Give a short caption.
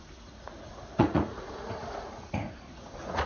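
A dozen or so irregular clinks and knocks from a toddler's toy xylophone being banged and handled, some hits ringing briefly.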